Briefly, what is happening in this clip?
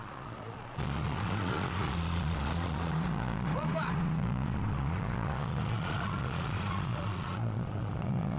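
Cars accelerating hard along a city street one after another. An engine note falls away as a car passes.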